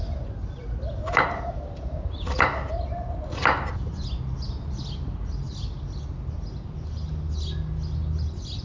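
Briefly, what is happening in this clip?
Kitchen knife slicing through a raw peeled potato and knocking on a wooden cutting board.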